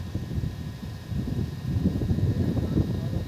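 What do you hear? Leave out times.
Wind buffeting the phone's microphone in uneven gusts, with a faint steady high tone underneath.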